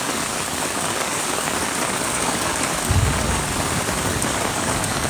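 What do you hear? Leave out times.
Steady rain falling on an umbrella and on wet pavement.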